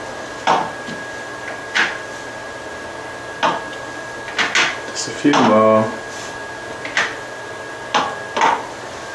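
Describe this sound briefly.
Clear acrylic stamping block tapped on an ink pad and pressed down onto card on a tabletop.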